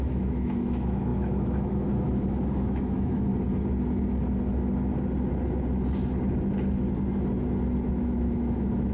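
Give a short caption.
SVARZ-MAZ-6235.00 trolleybus under way, its electric traction drive whining over the rumble of the running gear.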